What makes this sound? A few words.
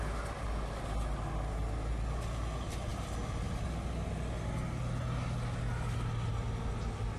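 truck engine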